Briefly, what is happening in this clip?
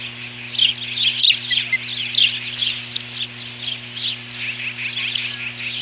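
Osprey alarm calling at the nest.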